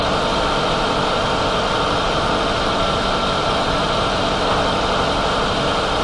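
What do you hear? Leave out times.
VW Golf Mk4 2.0-litre four-cylinder engine idling steadily while warming up after a thermostat replacement, the new thermostat not yet open.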